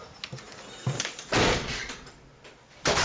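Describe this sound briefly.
A house door being opened and shut.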